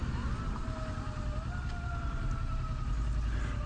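Kawasaki Versys 650's parallel-twin engine running under a steady low rumble of engine and wind as the bike rolls through traffic. A thin whine rises about half a second in and then slowly falls.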